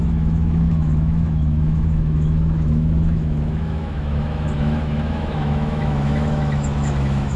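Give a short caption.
A vehicle engine running steadily.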